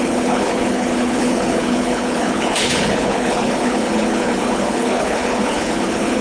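Steady drone of running machinery, holding several fixed pitches, with one short sharp burst of noise about two and a half seconds in.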